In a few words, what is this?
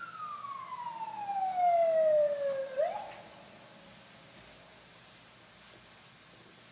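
siren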